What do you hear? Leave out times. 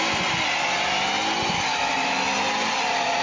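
Car doing a burnout: the engine is revving and the tyres give a continuous squeal that wavers in pitch.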